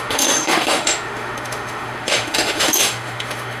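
Stainless steel baffles of a Thunderbeast Takedown 22 rimfire suppressor clinking as they are twisted apart and handled. Two clusters of sharp metallic clicks with brief ringing, about half a second in and again about two and a half seconds in.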